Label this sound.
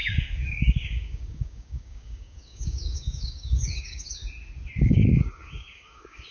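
bird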